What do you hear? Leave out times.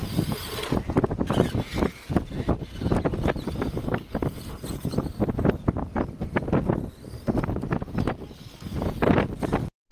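Wind buffeting the microphone in uneven gusts, with scattered small clicks and knocks.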